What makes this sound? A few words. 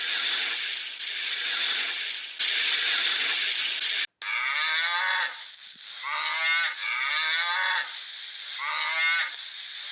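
cattle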